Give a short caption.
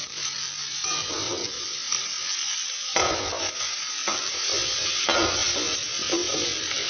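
Quartered onions sizzling in hot oil in a metal wok, with a spoon scraping and knocking against the pan as they are stirred.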